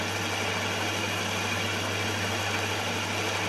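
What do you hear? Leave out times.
Milling machine spindle running steadily at speed with a wiggler edge finder in it, not cutting.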